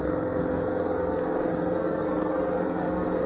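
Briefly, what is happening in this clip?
Small single-engine airplane's piston engine and propeller running at a steady, unchanging speed.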